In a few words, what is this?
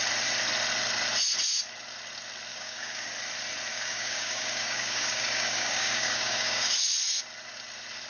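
lathe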